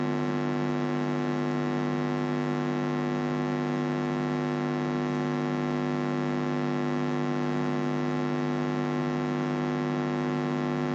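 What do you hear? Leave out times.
Steady electrical mains hum with many evenly spaced overtones, strongest in the low range.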